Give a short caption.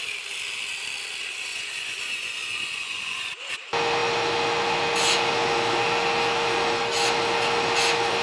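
Belt grinder running as a piece of steel is ground against the contact wheel to clean it to bare steel: a steady rasping grind over the motor's hum.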